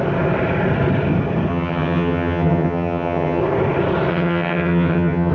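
Union Pacific freight train rolling past, a steady rumble that gently swells and fades.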